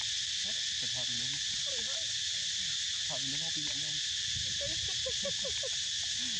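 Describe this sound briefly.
Steady, high-pitched insect chorus droning without a break.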